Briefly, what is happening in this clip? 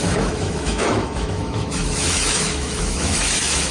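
Cardboard packaging being pulled away from a new refrigerator and its plastic wrap being lifted off.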